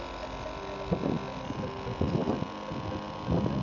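Small motor of a mini water pump humming steadily with a high whine, broken by three short noisy bursts about a second apart.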